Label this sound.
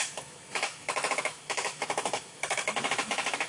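tapping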